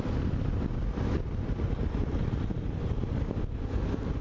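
Wind noise on the microphone of a moving motorcycle, over the Yamaha XTZ 250 Ténéré's single-cylinder engine running steadily at road speed.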